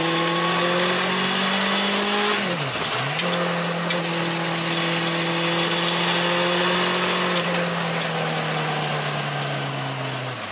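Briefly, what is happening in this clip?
1989 Honda CB-1's 400 cc inline-four engine on its stock exhaust, heard on the move: the engine note climbs through the gears with three quick upshifts, the first two close together.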